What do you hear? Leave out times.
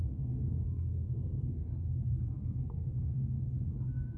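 Steady low drone of a high-wing turboprop airliner's engines, heard from inside the cabin as the aircraft taxis slowly.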